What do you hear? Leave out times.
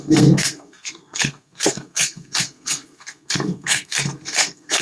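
Plastic number wheels of a five-wheel combination bike lock being turned by hand to scramble the code.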